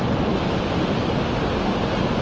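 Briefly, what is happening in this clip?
Waterfall pouring over a rock face into a shallow pool.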